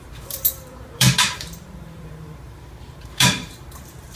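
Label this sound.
cat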